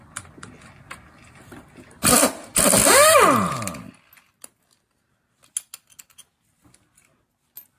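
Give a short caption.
A handheld power tool's motor run in two short bursts, each starting with a click and spinning up and winding down in pitch.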